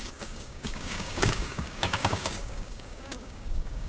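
Flies buzzing close by in short passes, strongest about one and a half seconds in and again around two seconds in, over a steady low rumble.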